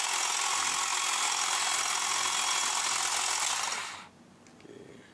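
Stihl HSA 26 cordless shrub shears running with the shrub blade fitted: a steady, high buzz of the battery motor driving the reciprocating cutter blades. It winds down and stops about three and a half seconds in.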